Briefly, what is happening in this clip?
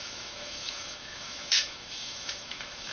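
Sewer inspection camera's push cable being fed by hand into the drain line.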